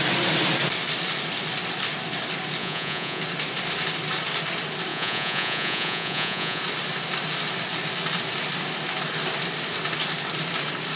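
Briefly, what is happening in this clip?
Food sizzling steadily in a frying pan on a gas stove.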